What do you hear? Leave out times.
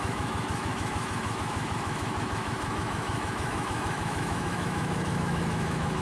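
Chinese-made single-cylinder diesel 'shallow' engine of a latahambar mini truck running steadily at idle with a rapid, even chugging.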